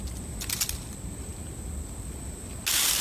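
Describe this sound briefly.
Timber rattlesnake buzzing its rattle as a defensive warning.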